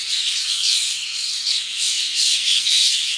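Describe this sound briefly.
A group of juvenile common starlings calling over one another.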